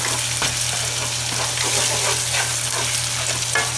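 Chopped onions sizzling in oil in a nonstick frying pan while a wooden spoon stirs and scrapes them. There is a sharper knock of the spoon on the pan near the end.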